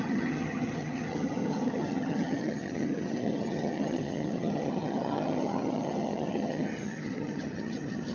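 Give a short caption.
Gas torch burning steadily as it singes the hair off a slaughtered pig's hide.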